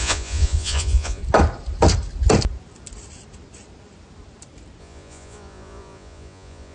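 Rustling handling noise with three sharp clicks or taps close together, then near quiet.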